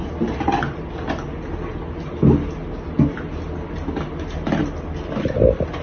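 A litter of puppies and an adult dog eating dry kibble from a metal bowl: irregular crunching and clicking, with a sharp knock against the bowl about two and a half seconds in and another shortly after.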